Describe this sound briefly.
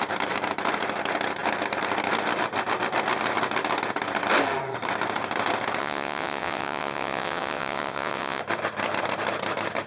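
Top Fuel dragster's supercharged nitromethane-burning V8 running at idle, very loud, with rapid, crackling firing through open exhaust headers.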